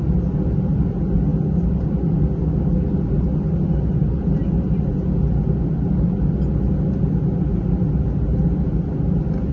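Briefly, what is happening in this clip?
Steady low rumble of an Airbus A320's engines running at low power on the ground, heard from inside the passenger cabin.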